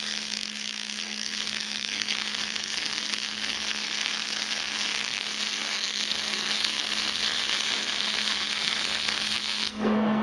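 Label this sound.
welder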